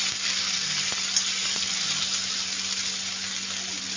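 Boiled potatoes sizzling in hot mustard oil in a kadhai as a metal spoon stirs and breaks them up: a steady hiss with a few light ticks of the spoon against the pan.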